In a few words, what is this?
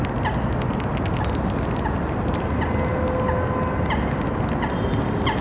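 animal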